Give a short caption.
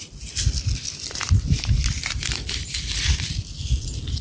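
Seed packets crinkling and rustling in the hands as vegetable seeds are handled for sowing, with many small crackles and some low, dull bumps.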